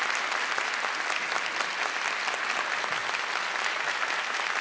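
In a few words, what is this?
applause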